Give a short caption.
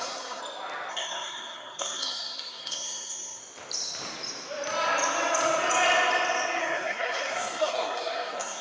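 Basketball game in play in a reverberant gym: many short sneaker squeaks on the court floor, the ball bouncing and players calling out.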